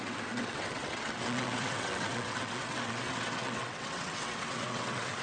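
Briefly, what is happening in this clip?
Three-rail O-gauge model trains running.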